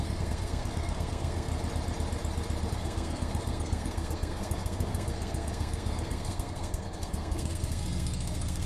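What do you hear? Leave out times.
Wheel Horse 267HE ride-on mower engine starting and running steadily through its newly fitted twin mufflers.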